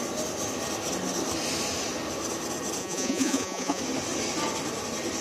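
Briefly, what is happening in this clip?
Wooden pencil scratching on paper as a face outline is sketched, over a steady background noise.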